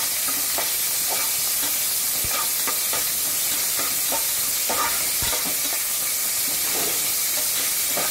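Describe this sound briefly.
Sliced onion sizzling in hot oil in an aluminium pressure cooker, a steady frying hiss, while a slotted spatula stirs it with scattered scrapes and knocks against the pot.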